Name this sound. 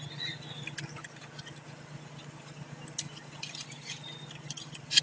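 wire connector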